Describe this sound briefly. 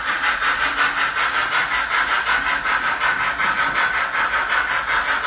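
Model train pulled by a steam locomotive running along the layout track.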